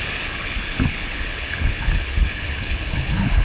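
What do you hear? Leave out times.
Steady rushing roar of a large waterfall's falling water, with a few low thuds on the microphone as the camera swings on the rope.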